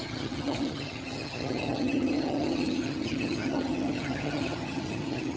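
Ford Mustang engine running as the car rolls slowly past, a low, uneven burble that grows louder about one and a half seconds in.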